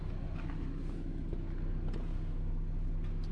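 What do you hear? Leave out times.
Audi A6's 2.0 TDI four-cylinder diesel engine idling steadily, with a few light knocks scattered through it.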